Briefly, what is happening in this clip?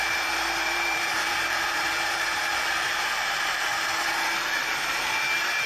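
Revlon One-Step hair dryer and volumizer brush running on its low heat setting: a steady blowing rush with a faint motor whine as it is worked through the hair.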